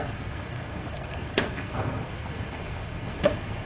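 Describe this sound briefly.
Small metal engine parts clicking and tapping against each other as Honda Super Cub clutch components are fitted by hand. There are about ten separate light clicks.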